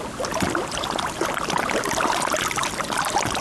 Saint-Pierre-de-Manneville, France - High tide
The Seine river during the high tide. The river is going to the wrong way, towards Paris. During the low tide, there's a reversion.